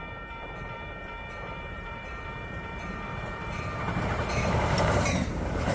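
Commuter train horn sounding a held multi-note chord that fades out about halfway through. Then the rumble and wheel clatter of the train's bilevel passenger cars rolling past close by, growing louder toward the end.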